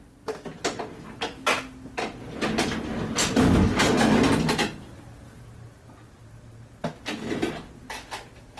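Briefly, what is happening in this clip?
Someone rummaging through drawers of bolts and hardware: scattered clicks and knocks.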